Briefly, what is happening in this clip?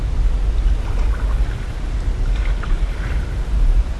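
Canoe paddle strokes.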